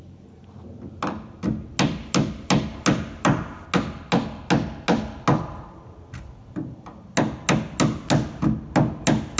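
Nails being driven into the wooden roof framing: about a dozen sharp, evenly spaced strikes, roughly three a second, then a short pause and about seven more.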